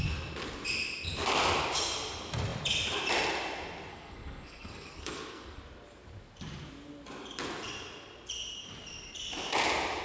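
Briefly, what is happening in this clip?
A squash rally.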